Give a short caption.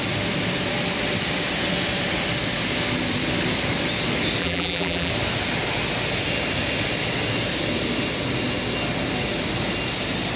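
PE extrusion coating machine for paper running: a loud, steady mechanical noise from its rollers, drives and blowers, with a few high steady tones in it.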